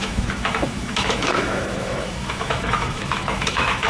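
Computer keyboard typing: a run of faint, irregularly spaced keystrokes.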